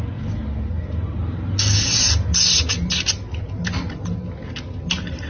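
Mouth sounds of a man sucking on a salted lime wedge: short hissing and sucking bursts of air, about three of them, with scattered lip smacks and clicks.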